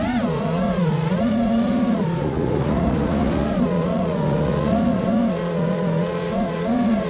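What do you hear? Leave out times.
GEPRC Mark 5 FPV quadcopter's brushless motors and propellers whining, the pitch wavering up and down with the throttle.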